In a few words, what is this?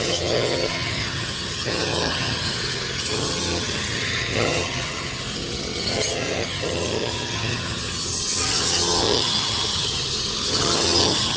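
brush cutter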